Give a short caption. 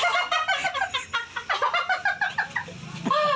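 High-pitched laughter from people in a small room, in fast cackling runs.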